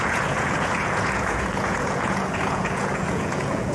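Spectators applauding at the end of a tennis match: steady clapping that slowly fades.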